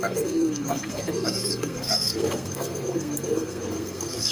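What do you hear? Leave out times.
A flock of domestic plosur racing pigeons cooing, several birds overlapping without a break.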